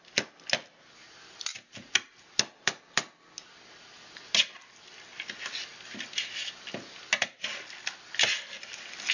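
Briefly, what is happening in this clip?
Metal kitchen tongs tossing cooked pasta in a mixing bowl.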